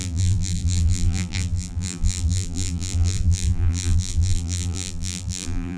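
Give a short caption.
A stiff hand brush scrubbing a freshly cast aluminium skull pendant.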